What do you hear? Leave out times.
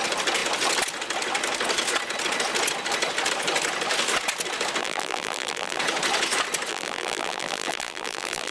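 An engine running with a fast, even knocking.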